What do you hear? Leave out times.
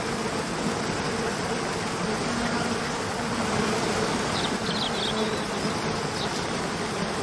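Steady rush of a cascading waterfall, with an insect's buzzing hum fading in and out.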